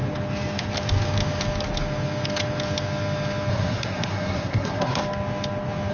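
Automated analysing machine running with a steady hum and a held tone, with irregular sharp clicks and ticks over it.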